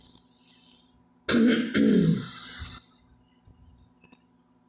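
A woman clears her throat with two short, loud coughing strokes about one and a half seconds in, after a soft breathy exhale.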